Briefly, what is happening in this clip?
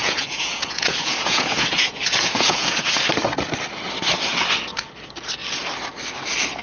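Pages of an old 1946 book being turned and handled: irregular paper rustling with short crackles, scrapes and light knocks.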